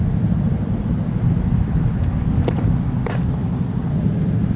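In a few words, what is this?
softball pitch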